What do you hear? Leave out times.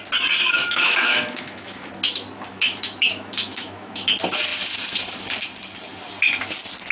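Oil crackling and sizzling in a wok while ingredients are stir-fried with a metal spatula, with scraping and clinking against the pan.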